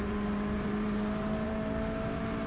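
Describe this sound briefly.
Engine of a MINI touring-style race car heard from on board at full race pace. The engine note climbs slowly under long stretches of acceleration.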